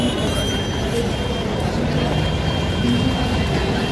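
Steady traffic noise of a busy city street, with a thin high tone held for a second or so at a time, and faint voices.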